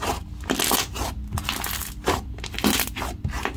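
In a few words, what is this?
slime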